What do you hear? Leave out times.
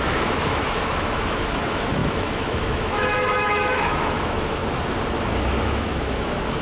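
City street traffic noise with cars passing.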